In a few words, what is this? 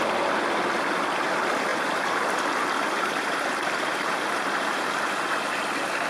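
noise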